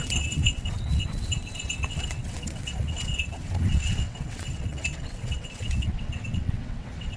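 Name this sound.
dog bell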